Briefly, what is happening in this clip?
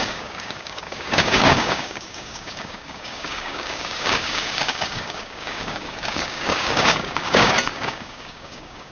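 Nylon tent fabric rustling and swishing as a pop-up tent and its panels are handled, in several surges.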